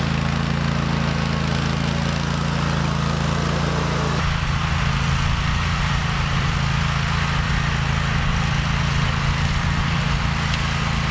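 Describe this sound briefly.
2005 John Deere G110 lawn tractor's 25-horsepower engine running steadily while the tractor plows snow with its front blade.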